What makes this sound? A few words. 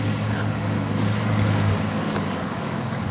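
SUV engine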